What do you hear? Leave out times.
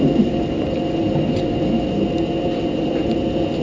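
Steady low rumble of background noise, with a few faint small clicks as .22 LR cartridges are pressed into a ten-round rifle magazine.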